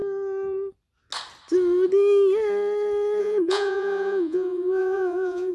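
A woman's unaccompanied wordless singing, humming long held notes at a steady pitch. The notes break off about a second in, and a quick breath is taken before they resume.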